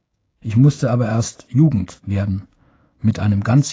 lauenburg (elbe) - zuendholzfabrik
Produktion: Deutschlandradio Kultur/Norddeutscher Rundfunk 2009
Lauenburg Elbe, Germany, 8 August 2009, ~22:00